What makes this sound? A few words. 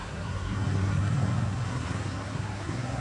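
vehicle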